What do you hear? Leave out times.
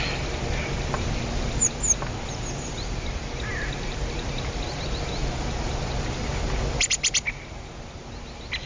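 Small songbirds calling: scattered short, high-pitched chirps and call notes.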